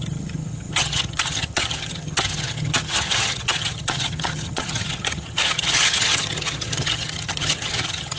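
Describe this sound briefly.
A plastic bag crinkling and rustling as food in it is crushed by hand on a rock.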